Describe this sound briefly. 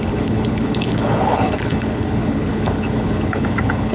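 Wooden chopsticks clinking and scraping against a glass cup and a ceramic bowl as food is moved between them, in many light clicks.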